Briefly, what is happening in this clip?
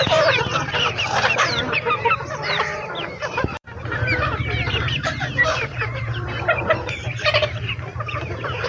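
Flock of free-range desi chickens clucking and calling over one another.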